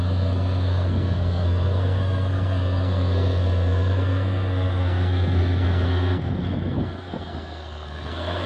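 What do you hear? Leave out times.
John Deere 6170M tractor's six-cylinder diesel engine running under load as it pulls a loaded scraper.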